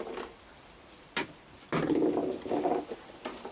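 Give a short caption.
Cookies tossed by hand landing on a wooden deck: a few sharp, separate knocks, with softer rustling from the cookie container between them.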